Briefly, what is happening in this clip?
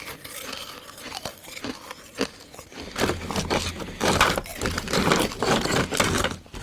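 Close-up crunching and chewing of carbonated ice.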